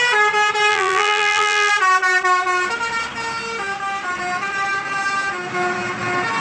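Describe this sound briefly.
Bus 'telolet' horn: a multi-tone air horn playing a quick tune of stepped notes.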